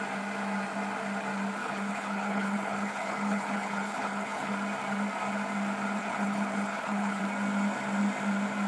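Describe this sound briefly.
JTC OmniBlend V heavy-duty blender motor starting up and blending chunks of vegetables and fruit in orange juice.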